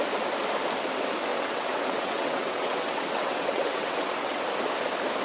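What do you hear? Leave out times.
Shallow rocky stream running steadily over and around stones, an even rushing and trickling with no breaks.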